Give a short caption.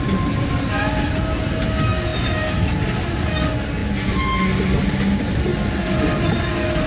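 Freight train tank cars rolling slowly past, over a steady rumble. Their steel wheels squeal in thin, shifting tones that keep starting and stopping.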